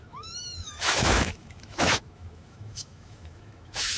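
A three-week-old Maine Coon cross kitten gives one high mew, rising then falling, about half a second in. After it come three short bursts of rustling noise, louder than the mew.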